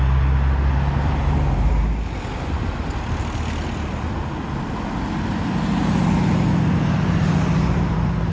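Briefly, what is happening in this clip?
Historic road vehicles' engines running, with a deep steady engine note for most of the time.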